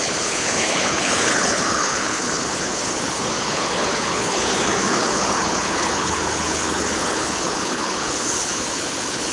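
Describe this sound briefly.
Diesel construction machinery running steadily under a continuous rush of motorway traffic.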